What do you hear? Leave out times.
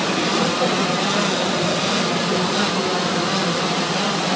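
DJI Phantom quadcopter hovering, its propellers giving a steady, even buzzing hum against the background noise of a large hall.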